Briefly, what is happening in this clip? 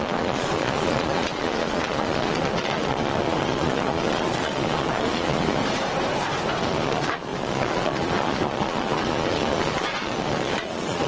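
Loud, steady running noise of BR Standard Class 2 2-6-0 steam locomotive No. 78022 on the move, heard from inside its cab.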